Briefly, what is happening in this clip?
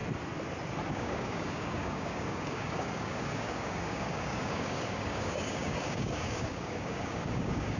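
Steady roar of highway traffic heard across a river, the even wash of tyres and engines on an elevated expressway.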